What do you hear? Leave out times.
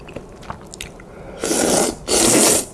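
A person slurping spicy kalguksu noodles in several loud bursts that come in three clusters, with close-miked chewing and small wet mouth clicks in between.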